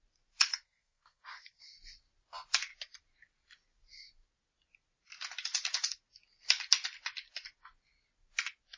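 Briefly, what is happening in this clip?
Computer keyboard typing.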